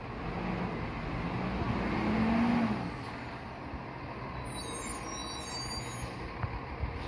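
Automated side-loader garbage truck's engine revving up as the truck pulls away, its pitch rising for about three seconds, then settling into a lower, steady running as it moves off.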